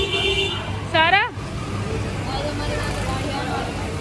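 A child's short, high-pitched squeal about a second in, over a steady low hum of traffic. A brief steady high tone sounds at the very start.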